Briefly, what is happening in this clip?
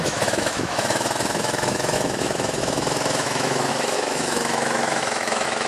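Go-kart engines running as karts lap the track, their pitch rising and falling with the throttle, with a rattly, buzzing edge.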